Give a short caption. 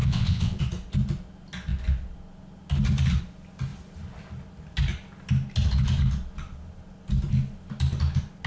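Computer keyboard being typed on: clusters of key clicks with a dull thud, in several short bursts separated by brief pauses.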